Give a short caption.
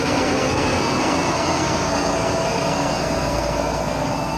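Diesel passenger train running along the platform.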